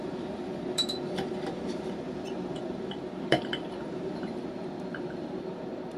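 A few light clicks and clinks of a plastic syringe with stopcock and cannula being set into a glass Erlenmeyer flask, the sharpest about three seconds in, over a steady background hum.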